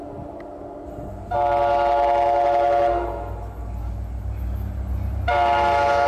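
Commuter train's air horn sounding two long blasts and then the start of a short one, a chord of several steady tones, over the low rumble of the approaching train.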